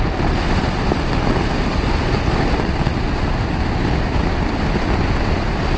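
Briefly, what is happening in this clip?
KTM 390 Adventure single-cylinder motorcycle under way: a steady rush of wind and engine noise while riding.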